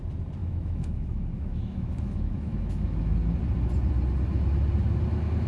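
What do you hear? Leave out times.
Isuzu Erga (KL-LV280L1) city bus's V8 diesel engine running under way, heard from inside the bus, its deep engine note swelling and easing as it changes pace.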